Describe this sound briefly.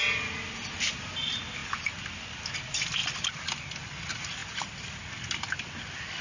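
Hands washing cut kham aloo (greater yam) pieces in water in a stainless steel pot: faint sloshing and dripping.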